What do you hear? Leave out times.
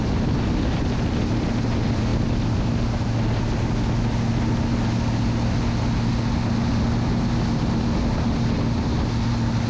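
Mastercraft Prostar 190 ski boat's inboard engine running at a steady cruising speed, a low even drone, under wind on the microphone and the hiss of the hull's spray and wake.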